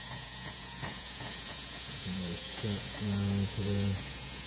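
Cubed steak searing in hot bacon fat in a pan, sizzling steadily while a spatula stirs and turns the pieces.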